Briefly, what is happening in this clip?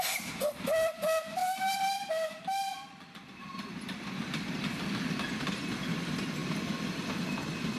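Narrow-gauge steam train passing close by.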